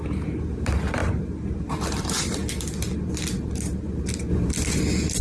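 Packaging being handled and opened: scattered crinkling and tearing as a small carded item is unwrapped, with a knock about half a second in and another louder knock near the end.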